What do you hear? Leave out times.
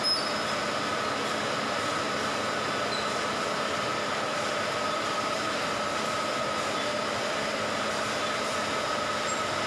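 Rubber-glove dipping line running: the chain conveyor carrying the hand-shaped formers and its drive make a steady, loud mechanical noise with a few constant whining tones.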